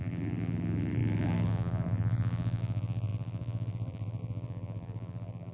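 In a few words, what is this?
engine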